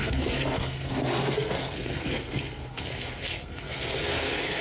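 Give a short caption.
Rubber-gloved hands squeezing and kneading a soapy sponge and thick lather: continuous wet squelching and crackling of foam, with a few sharper squishes.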